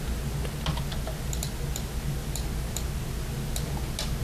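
Scattered, irregular clicks of a computer keyboard and mouse being worked, about ten in all, over a steady low hum.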